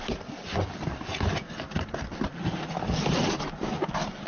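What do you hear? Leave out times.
Cardboard shipping box being opened and handled by hand: scattered taps and knocks of cardboard against the table.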